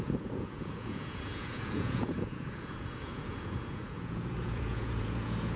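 Airliner jet engines running at an airport, a steady low rumble that grows louder in the second half, with a low hum joining about three and a half seconds in.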